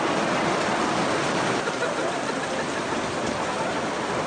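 Heavy thunderstorm downpour: a steady, loud hiss of rain pouring onto the street and rooftops.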